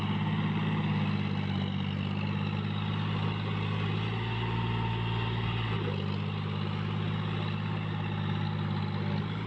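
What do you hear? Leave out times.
John Deere 5045D tractor's three-cylinder diesel engine running steadily as it pulls its cage wheels through a flooded, muddy paddy field.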